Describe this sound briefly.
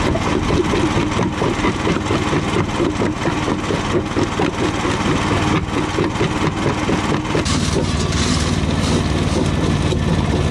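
Homemade jaw crusher running and crushing chunks of concrete: a steady motor drone under rapid, uneven crunching and grinding of concrete between the jaws.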